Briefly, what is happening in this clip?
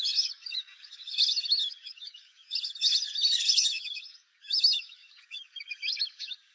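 A flock of lesser whistling ducks calling: rapid, high whistled chirps in dense clusters.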